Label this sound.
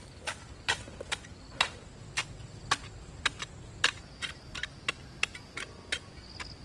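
digging tool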